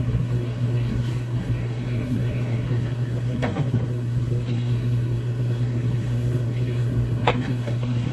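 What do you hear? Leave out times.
A steady low hum runs throughout, with scattered light clicks and taps of boxed bar soaps being handled and set into a clear plastic organizer.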